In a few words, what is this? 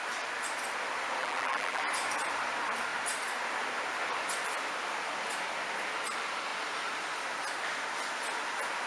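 scissors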